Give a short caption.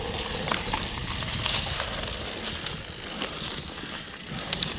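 Mountain bike riding down a dirt forest trail: tyres rolling over dirt and leaves with the bike rattling, steady ride noise with a low rumble and scattered sharp clicks and knocks over bumps.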